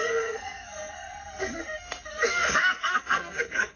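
A group of men laughing loudly, opening with a long high-pitched shriek of laughter and breaking into bouncing laughter near the middle. A single sharp smack sounds about two seconds in.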